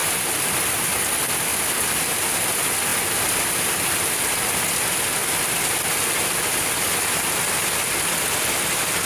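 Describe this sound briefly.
Heavy rain pouring steadily during a thunderstorm, a dense, even hiss and patter of drops.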